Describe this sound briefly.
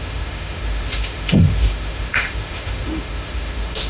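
Runny slime squeezed out of a plastic piping bag: soft squishes and scattered small crackles.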